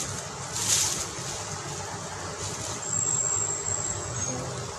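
Plastic wrapping crinkling and rustling as it is pulled off a new claw hammer, with the sharpest crackle about a second in, over a steady background rumble.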